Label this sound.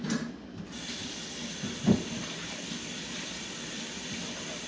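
tap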